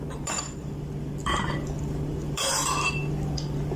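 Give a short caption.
Metal spoon clinking and scraping against a ceramic bowl and plate while eating: short ringing clinks scattered through.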